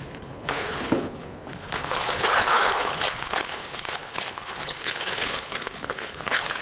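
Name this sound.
bubble wrap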